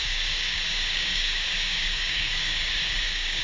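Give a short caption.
Car driving at speed, heard from a camera on its bonnet: a steady rush of wind over the microphone with the engine running underneath.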